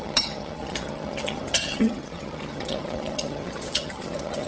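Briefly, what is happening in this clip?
Metal spoons and forks clinking and scraping against ceramic bowls during a meal, in scattered irregular clinks over a steady low background hum.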